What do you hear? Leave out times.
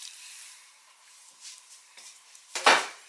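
Serving utensils clinking and scraping against metal bowls and a plate.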